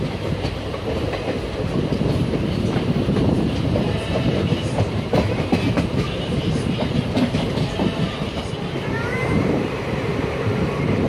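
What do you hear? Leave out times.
Passenger train coach running along the track, heard from its open window or door.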